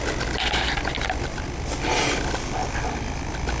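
Homemade Bedini motor's magnet wheel spinning up after a hand spin, with a steady low hum and a few sharp clicks and rattles about half a second to one and a half seconds in. The wheel rides on an eighth-inch drill-bit shaft on repelling magnets with no bearings, which makes it rattle until it gets up to speed.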